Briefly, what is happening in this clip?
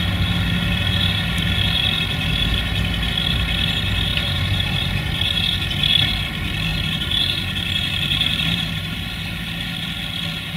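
Siemens Desiro VT642 diesel railcar's underfloor diesel engines running steadily with a hum and a thin whine above it, growing fainter as the unit moves away.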